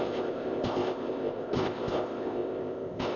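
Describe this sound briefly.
Handguns fired by several shooters at once on an indoor range.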